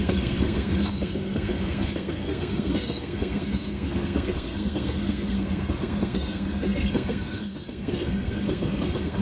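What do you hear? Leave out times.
Loaded limestone freight cars rolling past close by: a steady rumble of steel wheels on rail, with repeated clacks as the wheels cross the rail joints.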